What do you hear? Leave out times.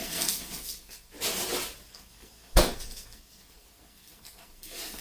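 A few scattered clicks and knocks.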